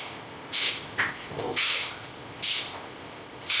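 Five short bursts of hiss, about one a second, each starting sharply and fading quickly.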